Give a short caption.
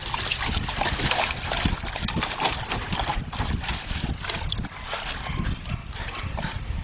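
Two large dogs playing in a water-filled plastic wading pool: water splashing and sloshing in irregular bursts, with dog vocalising mixed in.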